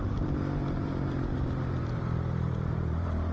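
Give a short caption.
Yamaha YBR 250's single-cylinder engine running under way on a motorcycle ride. Its pitch rises and falls again and again as the throttle opens and closes and the gears change through the bends.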